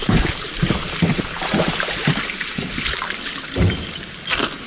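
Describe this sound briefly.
A hooked largemouth bass splashing at the surface as it is reeled in on a baitcasting reel and lifted from the water, with irregular handling knocks and rustles.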